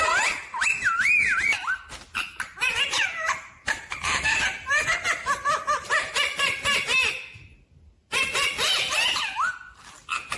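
Rose-ringed parakeet chattering and calling: a rapid run of squawks and warbling whistled notes that sweep up and down in pitch, with a short pause about seven and a half seconds in.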